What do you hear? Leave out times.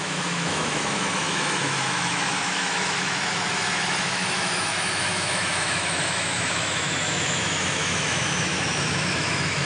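Chevy V8 in a Subaru Impreza WRX making a full-throttle pull on a chassis dyno.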